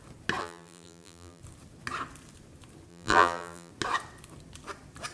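A metal fork mashing a soft, ripe banana on a plastic cutting board: about six irregular taps of the tines against the board, the loudest just after three seconds in.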